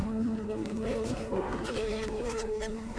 Lithuania, Utena, opening of exhibition in local cultural centre
piano playing in the Utena cultural centre at some exhibition opening